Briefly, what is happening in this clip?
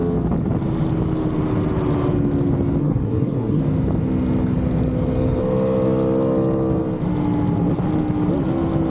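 2018 Aprilia RSV4's 65-degree V4 engine at high revs on a race track, its note climbing and dropping sharply at upshifts several times and sagging as the bike slows for corners, with wind rush over the bike.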